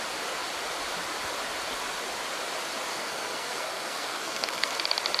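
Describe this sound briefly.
Daubenton's bat echolocation calls heard through a heterodyne bat detector tuned to 35 kHz: runs of rapid, dry clicks over a steady hiss.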